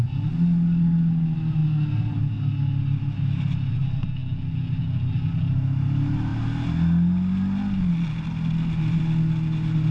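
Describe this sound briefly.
Kawasaki ER-6n motorcycle's 649 cc parallel-twin engine running under way.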